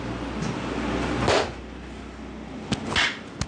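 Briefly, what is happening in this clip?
Barber's hands working on a client's head and neck during a massage: two brisk swishes.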